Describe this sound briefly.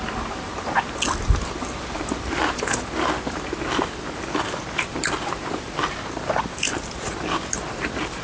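Two people chewing and biting pork and rice eaten by hand, with small crunches and wet mouth smacks throughout.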